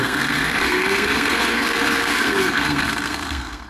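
Countertop blender with a glass jar blending red wine to aerate it. The motor spins up over the first second, runs steadily, then winds down over the last second.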